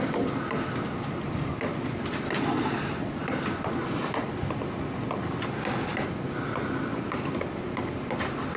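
Pen tip tapping and clicking against an interactive whiteboard while words and numbers are written, in sharp, irregular taps about two a second.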